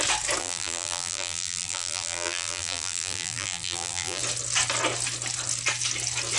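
A mass of live crawfish crawling over one another, their shells, legs and claws making an irregular crackling of small clicks.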